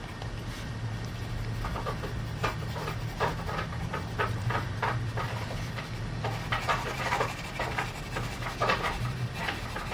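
Coloured pencil scratching on sketchbook paper in quick, irregular strokes as fur is sketched in.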